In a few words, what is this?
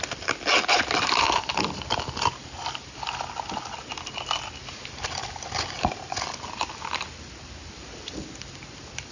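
slime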